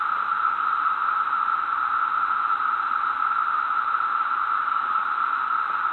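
Steady, even hiss with a constant band of noise in the upper middle range and no distinct events.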